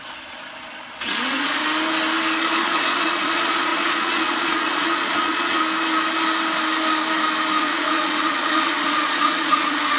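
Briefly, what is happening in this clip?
Vitamix blender motor running at high speed while emulsifying mayonnaise.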